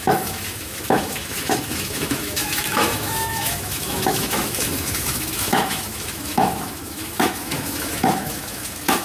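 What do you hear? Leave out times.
A heavy knife chopping beef on a thick wooden chopping block.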